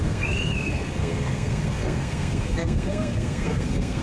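Breaking surf with wind rumbling on the microphone, under distant voices of bathers and a few brief high cries.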